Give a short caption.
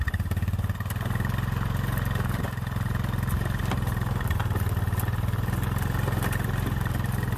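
ATV engine running steadily while riding across lake ice at night, a constant low hum with no revving up or down.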